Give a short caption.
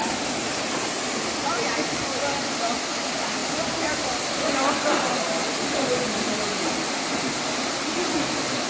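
Steady rush of a waterfall, with indistinct voices of people talking in the background.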